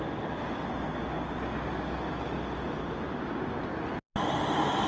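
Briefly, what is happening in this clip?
Manchester Metrolink M5000 light-rail tram running on its track.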